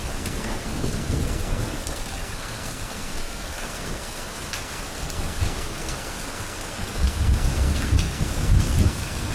R. Geira, Portugal - Rain Thunderstorm - Rain and Thunderstorm - Campo Geres
Heavy rain with thunderstorm at campo de Geres, recorded with SD mixpre6 and a pair of primo 172 omni mics in AB stereo configuration.